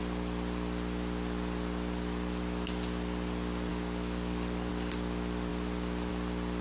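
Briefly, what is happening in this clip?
Steady electrical hum.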